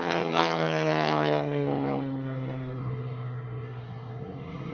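North American T-6 Texan's Pratt & Whitney R-1340 radial engine and propeller passing overhead. The pitch drops steadily over the first three seconds as it goes by, then settles into a lower, steady drone that fades slightly.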